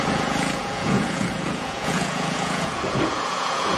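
Kobelco hydraulic excavator's diesel engine running as it digs, its low note shifting unevenly over a steady background of site noise.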